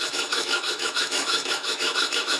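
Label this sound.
hacksaw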